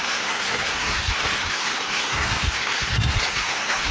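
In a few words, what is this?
fountain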